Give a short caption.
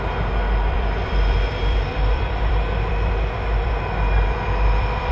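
EMD SD50-2 diesel locomotives running as they pull a cut of tank cars slowly through a rail yard.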